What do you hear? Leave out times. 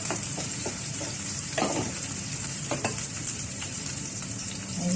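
Chopped onions sizzling in hot oil in a frying pan, a steady hiss broken by a few sharp knocks against the pan.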